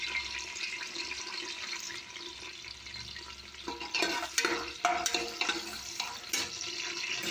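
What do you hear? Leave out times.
Green chillies, onions and whole spices sizzling in hot oil in a steel pressure cooker, a steady frying hiss.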